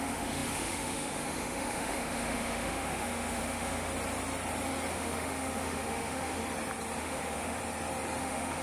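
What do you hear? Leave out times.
Volvo FM12 truck's diesel engine running steadily at a slow crawl under a very heavy load, a transformer of about 98 tons. It makes an even, unbroken engine hum with no revving or gear changes.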